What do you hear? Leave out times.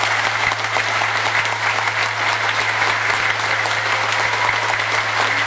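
A large theatre audience applauding steadily, a dense even patter of many hands clapping, with a constant low hum underneath.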